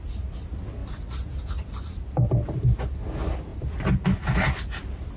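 Paper wrapping being peeled and pulled off a new iPhone 15 Pro Max, soft paper rustling and scraping. There are a few light knocks a little before halfway as the phone and box are handled.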